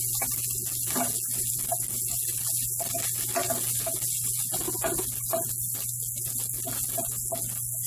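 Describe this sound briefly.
Chopped red onion and garlic sizzling in oil in a stainless-steel frying pan, stirred with a wooden spatula that scrapes and knocks against the pan.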